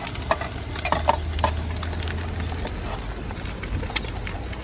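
Egg frying in a small pan on a portable gas camping stove: scattered crackles and spits over a low steady rumble, with a few short chirps between about half a second and two seconds in.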